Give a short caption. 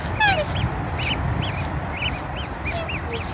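Black swan cygnets peeping: short, high calls repeated throughout.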